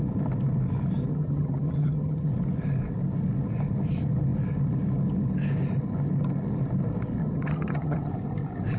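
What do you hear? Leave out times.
Steady low rumble of wind and road vibration picked up by a handlebar-mounted camera on a road bike rolling slowly.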